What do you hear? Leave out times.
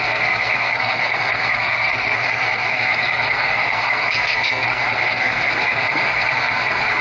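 Sound-system audio of an HO-scale EMD SW9 diesel switcher model idling, loud and steady.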